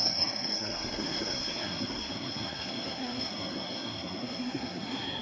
S Friedrichstraße, Mitte, Berlin, Deutschland - S Friedrichstraße track 2, Berlin - train passing
S Friedrichstraße track 2, Berlin - train passing. [I used the Hi-MD-recorder Sony MZ-NH900 with external microphone Beyerdynamic MCE 82]